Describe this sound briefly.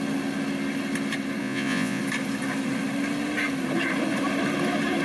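Kobelco SK045 mini excavator's diesel engine running steadily while it digs.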